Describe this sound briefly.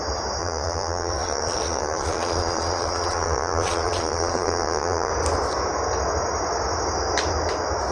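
Steady high-pitched trilling of a night insect chorus, over a low, even rumble of distant highway traffic, with a few faint ticks.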